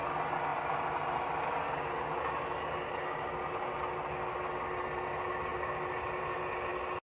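Tree Tool and Die Works vertical lathe running under its Fairbanks Morse induction motor: a steady machine hum with constant tones, which cuts off suddenly near the end.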